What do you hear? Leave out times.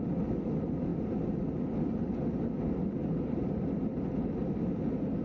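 Steady cabin noise of an Airbus A320-214 climbing after takeoff: its CFM56 engines at climb power and air rushing past the fuselage, heard from inside the cabin as an even, loud low rumble that does not change.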